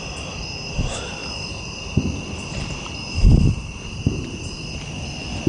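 Crickets chirping steadily in a night chorus, with a few low thumps, the loudest about three seconds in.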